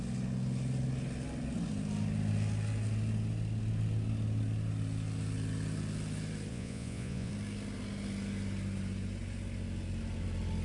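Leopard 2A6 tank's 1500 hp V12 diesel running hard under load while dragging a weighted tractor-pulling sled. The engine note drops slightly about two seconds in, then holds steady.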